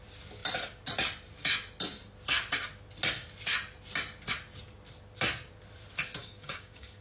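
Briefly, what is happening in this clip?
A metal spoon clinking and scraping against a stainless steel saucepan while stirring chopped strawberries and sugar.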